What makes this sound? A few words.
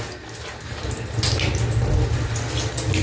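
running water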